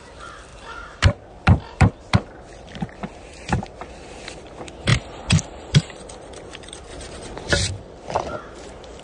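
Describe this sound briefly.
Food being prepared on a wooden cutting board: a knife chopping in single sharp knocks at irregular intervals.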